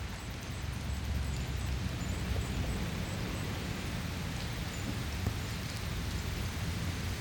Soundscapes > Nature
Leaves Skittering on asphalt street mixdown 9 5 2025
A very peaceful soundscape of a very very quiet small Illinois town during the middle of the day. Quiet except for the melancholy sound of dry, autumn leaves skipping and hopping down the middle of the street. I find soundscapes like this an instant way to reduce stress, and, an instant way to be transported back to our wonderful, innocent childhoods; childhoods filled with playing with the neighborhood kids until the street-light came on - or until your Mother called you home for supper, whichever came first! Enjoy Sound Devices 702 Microphones: a pair of Sennheiser MKH 416s arranged in XY configuration. Record Date: Friday September 5 2025.
Field-recording, Forest, Leaves, Peacefull, Wind, Woods